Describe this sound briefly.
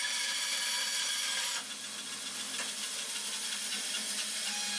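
Band saw running with its blade cutting a straight line through a piece of wood, a steady rasping saw noise over the motor's hum.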